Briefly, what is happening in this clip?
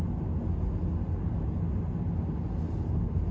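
Steady low rumble of a car driving.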